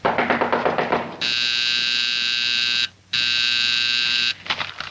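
Rapid knocking on a door for about a second, then an electric door buzzer sounding in two long rings with a short break between them, and a few more knocks near the end.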